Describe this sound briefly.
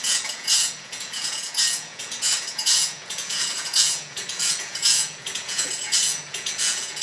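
Automatic band-saw blade sharpening machine running.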